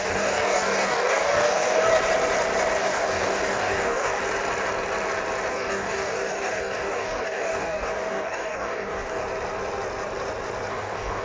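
Small electric motor and gears of a radio-controlled scale off-road truck whining under throttle. The pitch rises about half a second in, then holds steady while the level slowly falls away.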